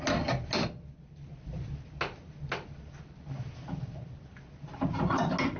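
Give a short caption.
A rusty steel blacksmith's hammer head knocking and scraping against the steel jaws of a bench vice as it is set in place.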